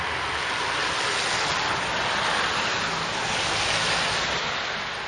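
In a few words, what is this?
rain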